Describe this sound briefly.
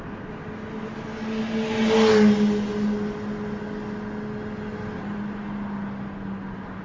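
Motorcycle passing fast.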